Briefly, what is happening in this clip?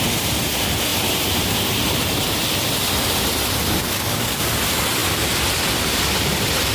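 Waterfall splashing into its plunge pool: a steady rushing noise of falling water.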